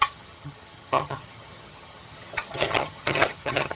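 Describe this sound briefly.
Snail shells clattering against one another and the aluminium pot as they are stirred with chopsticks.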